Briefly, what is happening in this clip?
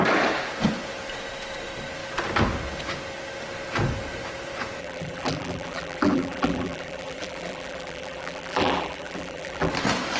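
Scattered knocks, clicks and scuffs from a stainless vent visor and its clips being worked into a truck door's window channel and weather stripping.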